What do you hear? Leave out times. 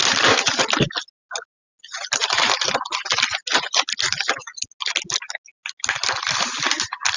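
Irregular crinkling and rustling of packing material being handled.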